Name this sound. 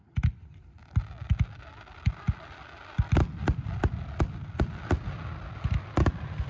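fireworks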